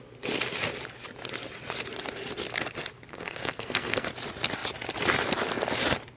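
A small white paper bag crinkling and rustling as it is unfolded and opened by hand, in a run of crackles that stops about five and a half seconds in.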